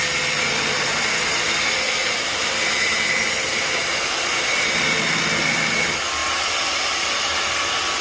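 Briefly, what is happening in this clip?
An electric motor running steadily and loudly, with a faint high whine.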